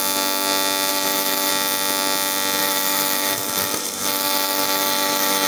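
Buzz of an R-Tech TIG261 AC/DC inverter TIG welder's arc in AC mode, welding an oil-contaminated cast aluminium sump. It is a steady, evenly pitched buzz, with a brief dip about four seconds in as the arc dims.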